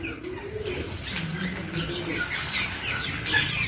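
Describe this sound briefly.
A mixed flock of ducks and chickens feeding at a bowl of wet mash: bills pecking and dabbling in the feed in quick, constant clicks, with soft low calls and high chirps throughout.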